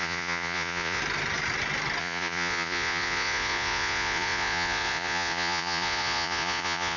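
Isuzu Elf NHR's four-cylinder diesel engine idling steadily, an engine the seller calls healthy.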